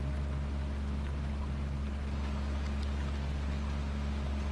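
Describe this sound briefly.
A passenger boat's outboard motor running steadily at cruising speed, a loud drone, with water rushing along the hull from the wake. The drone's tone changes abruptly a few times.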